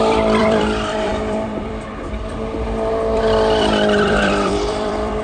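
Car drifting: engine held at high revs while the tyres squeal. It swells loud twice, about half a second in and again around three and a half seconds in.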